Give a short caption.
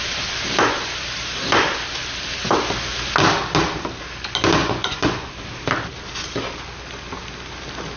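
Ground beef sizzling in a skillet while a wooden spoon knocks and scrapes against the pan, breaking up and stirring the meat, about a dozen knocks.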